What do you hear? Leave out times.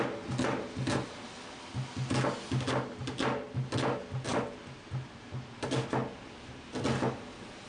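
Santoku knife cutting onion on a plastic cutting board: a series of sharp knocks as the blade goes through and strikes the board, in uneven runs with short pauses between.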